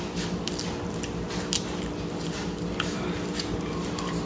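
A small child chewing and biting a mouthful of salad leaves: faint wet mouth clicks scattered through, the sharpest about two seconds in, over a steady low hum.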